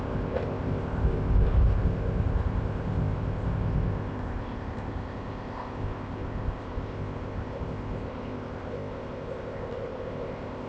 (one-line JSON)
{"title": "Alpha Ave, Burnaby, BC, Canada - Brentwood Plaza", "date": "2021-07-22 11:25:00", "latitude": "49.27", "longitude": "-123.00", "altitude": "48", "timezone": "America/Vancouver"}